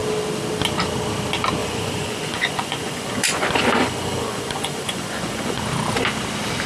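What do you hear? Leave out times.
A soldering gun held on a heavy solder joint.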